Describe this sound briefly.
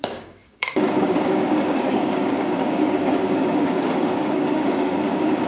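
Two sharp metal taps.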